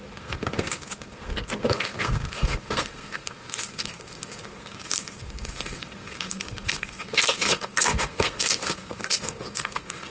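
Hands poking, stretching and squishing a slime, giving many short sticky crackles and small air-bubble pops, busiest in the second half.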